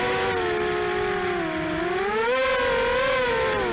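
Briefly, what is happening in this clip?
ImmersionRC Vortex 250 Pro racing quadcopter's brushless motors and propellers whining, recorded from the quad itself.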